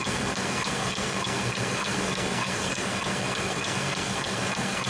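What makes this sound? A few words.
ticking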